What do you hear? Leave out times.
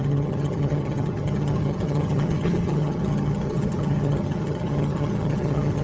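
Antique-style ride car's motor running steadily with a low chugging rumble as the car travels along its guide-rail track.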